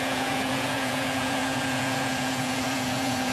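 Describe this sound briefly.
CNC router spindle running steadily as a surfacing bit fly-cuts across a hardwood slab to flatten it, with the dust extraction running.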